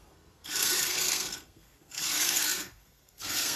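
Schneeberger 25 mm flanged, slightly preloaded linear guide carriage slid back and forth by hand along its steel rail. The recirculating balls give a smooth rolling hiss on each stroke: about four strokes, each just under a second, with short pauses between.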